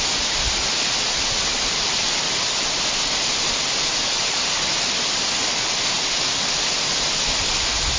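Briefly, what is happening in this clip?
Waterfall: a steady rush of falling water, heard as an even, bright hiss.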